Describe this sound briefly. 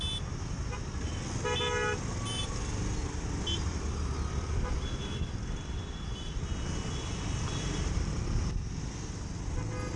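Steady rumble of motorcycle engine and road noise while riding through city traffic, with several short vehicle horn toots.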